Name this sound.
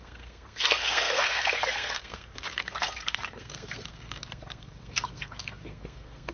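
water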